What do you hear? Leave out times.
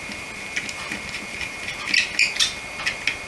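Irregular small clicks and taps of a small screwdriver and tiny screws working on a model train's circuit board as it is unscrewed.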